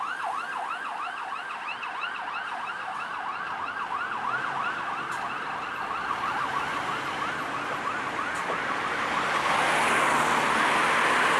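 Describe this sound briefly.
Siren of a fire-service Mercedes-Benz Sprinter rescue van sounding a rapid yelp, fading as the van drives away on an emergency run.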